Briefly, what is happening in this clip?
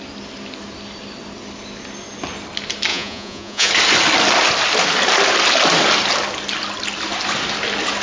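Alligator thrashing and lunging in a pool while feeding, splashing and churning the water in bursts.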